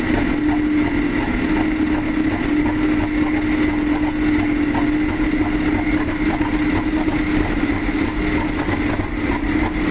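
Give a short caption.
English Electric V12 diesel engine of a Class 37 locomotive idling steadily just after a cold start, with a steady high whine over its running.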